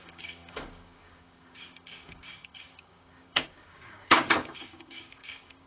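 Gloved hands working at the plastic caps of a fresh bottle of automatic transmission fluid: a run of light clicks and ticks, with a sharp knock about three and a half seconds in and a louder clatter just after four seconds.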